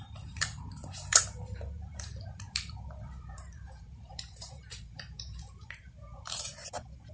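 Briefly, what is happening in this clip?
Child eating soft chicken rice porridge: chewing and mouth sounds, with a metal spoon clinking and scraping against a ceramic bowl in sharp clicks.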